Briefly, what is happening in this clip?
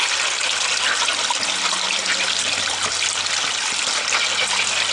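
Steady trickle of running water in a garden fish pond, with small splashes and a faint low hum underneath.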